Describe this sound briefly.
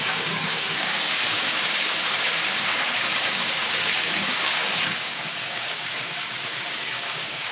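Steady rush of a small waterfall and stream of water, even and loud.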